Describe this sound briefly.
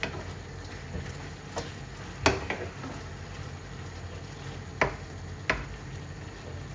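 Pork pieces in barbecue sauce sizzling in a frying pan, stirred with a wooden spatula that knocks and scrapes against the pan at irregular intervals over a steady frying hiss.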